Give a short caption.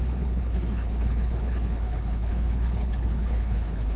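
Steady low drone of diesel engines: a truck's engine heard from inside its cab, mixed with a Claas Jaguar forage harvester working just ahead as it chops corn and blows the silage into a truck.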